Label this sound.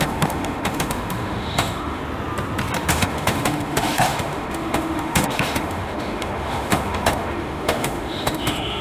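keyboard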